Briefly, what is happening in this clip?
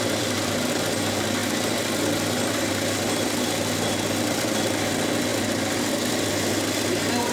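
Chikan embroidery sewing machine.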